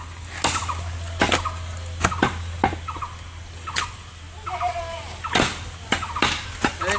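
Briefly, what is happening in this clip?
Butcher's knife or cleaver chopping beef on a wooden chopping block.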